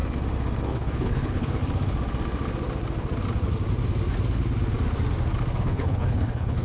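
Motorcycle engine running steadily as the bike is ridden, heard as a rapid, even low beat.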